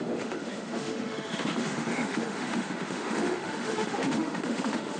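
Passenger train carriage running along the track, heard from an open carriage window: a steady rattling rumble of wheels on rail with many small clicks and a few brief squeaks.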